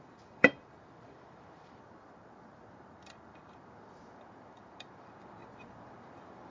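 Small clicks from the metal parts of a 1938 Craftsman scroll saw crank case being handled, over near silence: one sharp click just under a second in, then two faint ticks as a hex key is worked into a set screw on the crank.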